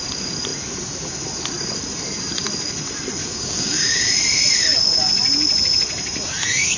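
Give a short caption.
Insects singing.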